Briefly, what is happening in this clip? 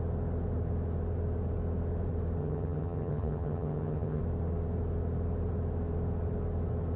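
Grumman American AA-5 light aircraft's piston engine and propeller running at steady power, heard inside the cockpit: a constant low drone with a steady higher tone over it.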